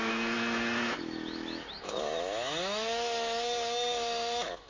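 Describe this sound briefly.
Husqvarna two-stroke chainsaw revving up to full throttle and holding there, with a brief dip before it climbs again.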